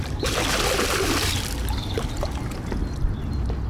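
Water pouring out of a mesh landing net as it is lifted clear of the lake, splashing onto the surface for about a second and a half and then tailing off, with a few small clicks after.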